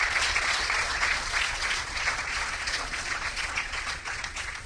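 Audience applauding, the clapping gradually thinning and fading out toward the end.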